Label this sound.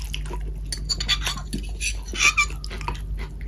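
cutlery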